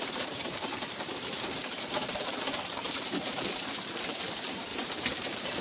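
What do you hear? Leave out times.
Steady rushing hiss of wind and sea water on an open fishing boat under way, strongest in the high range, with a rough lower rumble underneath and no distinct single events.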